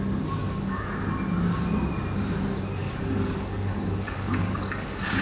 erkrath, neandertal, museum - mettmann, neandertal, museum
soundmap: mettmann/ nrw
indoor soundinstallation, exponat bescgallung, ambiente im naturhistorischen museum neandertal
project: social ambiences/ listen to the people - in & outdoor nearfield recordings